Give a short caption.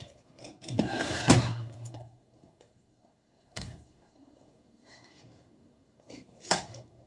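Irregular clinks and knocks from an aluminium pressure cooker and a plastic bowl as boiled eggs and potatoes are lifted out of the cooker.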